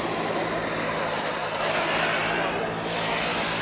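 Freewing Eurofighter Typhoon's 90mm electric ducted fan whining in flight, with a rushing sound of air. The whine steps up in pitch about two seconds in, as the rushing swells and then eases off.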